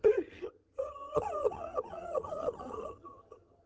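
A person weeping aloud: a sharp sob, then a wavering, breaking cry that rises and falls in pitch for about two seconds before it dies down.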